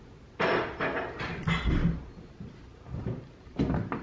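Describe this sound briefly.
A series of irregular knocks and clatters.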